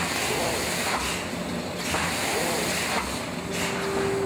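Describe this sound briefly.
Polythene bag-making machinery running.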